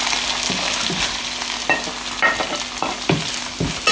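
Potato and egg omelette sizzling in a frying pan, with a few light taps of a wooden spatula and a short, loud clatter near the end as the omelette is slid off a plate back into the pan.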